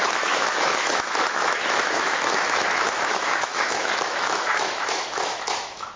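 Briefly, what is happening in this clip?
Audience applause.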